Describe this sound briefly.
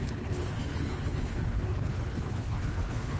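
Steady rumble of road traffic.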